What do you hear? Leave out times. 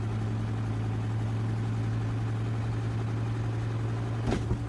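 Hook-lift truck's diesel engine held at a steady raised speed to drive the hydraulic hook arm as it drags a loaded oil palm fruit bin of about seven tonnes up onto the truck bed.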